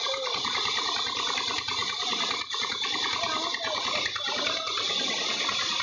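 Large belt-driven band saw running and cutting a log, a loud, steady mechanical rattle with a thin high whine running through it.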